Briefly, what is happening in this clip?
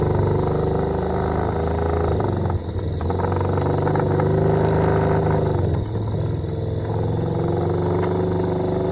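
Small electric drill in a drill stand running steadily, spinning a Delphi common-rail injector control valve against its seat to lap the sealing faces to a mirror polish.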